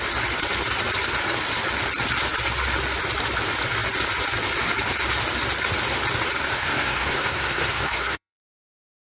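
Chicken ghee roast masala sizzling steadily in a frying pan as it dries out over a low flame. The sound cuts off suddenly about eight seconds in.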